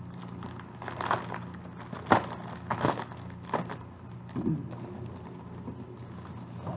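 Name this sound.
plastic packaging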